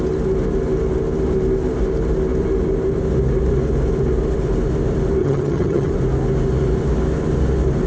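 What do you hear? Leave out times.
Bombardier Dash 8 Q400's Pratt & Whitney Canada PW150A turboprop engines and propellers running at taxi power as the aircraft taxis, a steady loud drone with a constant low hum of several tones.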